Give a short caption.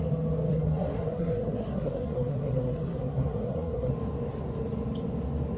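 Sydney Trains Waratah B-set electric train running, heard from inside the carriage: a steady rumble of the wheels on the track under a whine from the traction motors that glides slowly down in pitch as the train slows.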